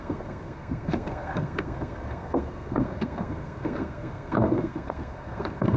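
Irregular knocks and clunks of gear being handled on a plastic sit-on-top sail kayak, the loudest about four and a half seconds in.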